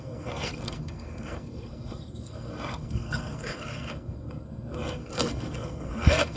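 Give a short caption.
RC4WD TF2 scale rock crawler creeping over wet wooden boards, its tyres and chassis scraping and knocking on the wood.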